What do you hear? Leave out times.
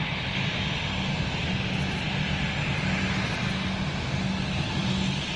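An Airbus A319-111's two CFM56-5B turbofan engines running at taxi idle as the airliner taxis past: a steady jet hum with faint steady whistling tones.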